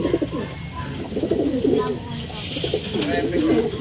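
Racing pigeons cooing at the loft, several low, wavering coos overlapping.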